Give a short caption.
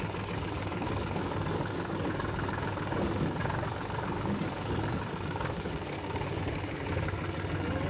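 Farm tractor's diesel engine running steadily, a continuous low even throb.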